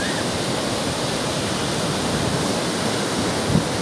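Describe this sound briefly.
Sea surf breaking over rocks and washing up a sandy beach: a continuous rush of water that swells and eases as the waves come in.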